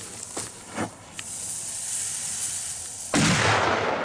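A lit firecracker's fuse hissing, then a little over three seconds in one loud bang, fading over the following second.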